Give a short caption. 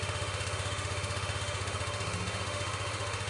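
Yamaha NVX scooter's single-cylinder engine idling steadily.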